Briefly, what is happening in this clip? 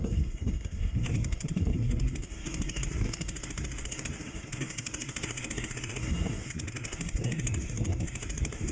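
The 5.5 hp JAP 5 engine of a Trusty tractor running steadily, with a continuous rapid firing beat.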